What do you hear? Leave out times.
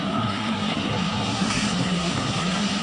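Steady vehicle drone heard from inside the cabin while driving in the rain: engine and road noise running evenly.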